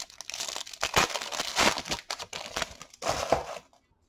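Foil wrapper of a Bowman Chrome baseball card pack crinkling and rustling as it is torn open by hand and the cards are pulled out. The crackly rustle stops abruptly about four seconds in.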